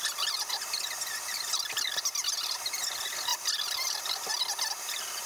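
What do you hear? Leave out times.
Heat gun running, blowing hot air onto a Delta shower mixing valve's brass body to expand the metal and loosen a cartridge stuck by calcium build-up. A steady rush of air with a wavering high-pitched whistle over it, louder in stretches.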